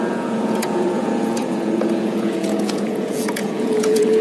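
Scissor jack being wound up under a car with its crank rod: light metal clicks as the rod turns in the jack's eye, over a steady mechanical hum that grows louder near the end.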